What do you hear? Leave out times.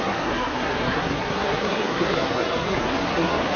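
Sea surf breaking and washing over the rocks below, a steady rush of water.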